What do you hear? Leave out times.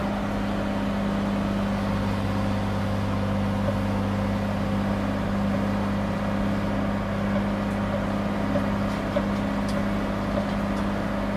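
John Deere 4455 tractor's six-cylinder diesel engine running steadily under load, a constant low drone, as it pulls a 3-point mounted row cultivator at working speed of about 6–7.5 mph. A few faint clicks come through now and then.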